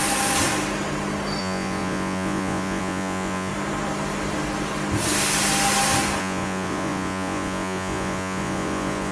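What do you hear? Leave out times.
5-axis CNC milling machine running with a steady hum.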